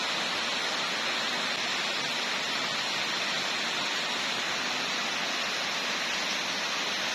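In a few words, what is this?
rain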